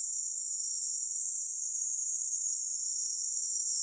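Steady, high-pitched insect chorus, a continuous shrill buzz that holds unbroken without pauses.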